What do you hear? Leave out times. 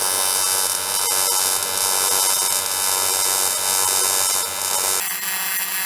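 AC TIG welding arc from an Everlast PowerTig 210 EXT on 2 mm aluminium, buzzing and hissing steadily.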